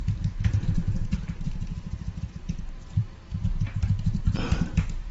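Typing on a computer keyboard: a fast, irregular run of faint key clicks.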